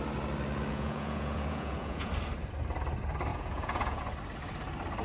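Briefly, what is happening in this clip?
Mahindra Arjun Novo tractor's diesel engine running at steady revs as it works through mud and tall grass.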